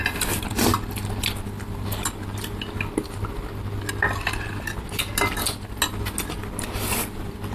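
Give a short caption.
Metal spoons and forks clinking and scraping against ceramic soup bowls while two people eat noodle soup, with slurping of noodles and broth. Many short irregular clicks sit over a steady low hum.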